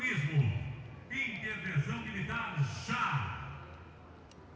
Calçadão de Londrina: Manifestação: intervenção militar - Manifestação: intervenção militar / Manifestation: military intervention
Panorama sonoro: pequeno grupo de manifestantes nas proximidades da Praça Gabriel Martins, com apoio de um carro de som, discursava a favor de intervenção militar no Governo Federal, exaltava as ações do exército brasileiro durante a ditadura militar e a operação Lava Jato da Polícia Federal, distribuía panfletos e abordava pedestres para conversar acerca de seus ideais. Poucas pessoas demonstravam se interessar pela manifestação. Nas proximidades, um vendedor de água mineral anunciava seu produto.
Sound panorama: small group of demonstrators near Gabriel Martins Square, supported by a sound car, spoke in favor of military intervention in the Federal Government, exalted the actions of the Brazilian army during the military dictatorship and Lava Jato Operation of the Federal Police, distributed leaflets and approached pedestrians to talk about their ideals. Few people showed interest in the manifestation. Nearby, a mineral water vendor advertised his product.